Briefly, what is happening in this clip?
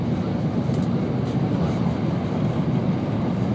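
Steady running noise of an N700-series Shinkansen at speed, heard inside the passenger car.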